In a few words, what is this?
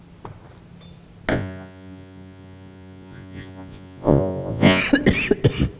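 cough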